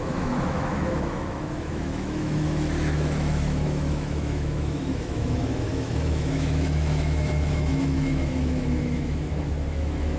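An engine running steadily, a low hum whose pitch shifts slightly as it goes.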